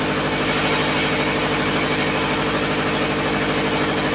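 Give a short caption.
Bandsaw mill running with a steady mechanical drone while a log is fed through the blade.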